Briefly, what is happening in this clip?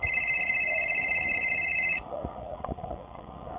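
A cell phone ringing.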